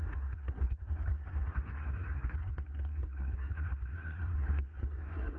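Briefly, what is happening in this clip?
Onboard sound of an electric power-racing kart at speed: a motor whine that rises and falls with speed over a heavy rumble of wind and vibration, with scattered knocks.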